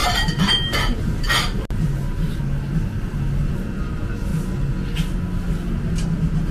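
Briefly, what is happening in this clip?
Busy eatery ambience.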